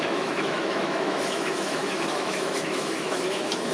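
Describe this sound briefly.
Red gravy bubbling in a wok over a high gas flame, against steady kitchen noise.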